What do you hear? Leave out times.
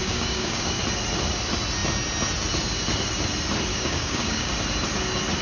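Steady machinery noise: a constant rumble and hiss with a few faint high whines running through it, unchanging throughout.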